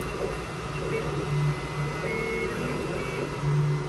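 QIDI i-Fast 3D printer running a print with its front door open: a steady low hum with short whining tones that shift in pitch and come and go as the print head moves.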